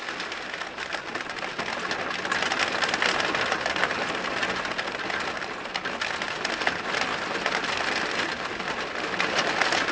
Rain Hitting Window [1]
Rain hitting the window.
(I’m a student and would love to upgrade my audio gear, so if you like/download any of my audio then that would be greatly appreciated! No worries if not).
Looking for more audio?
field-recording, weather, nature, rain, rain-hitting-window, pouring-rain